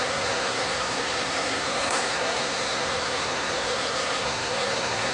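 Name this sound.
filling machine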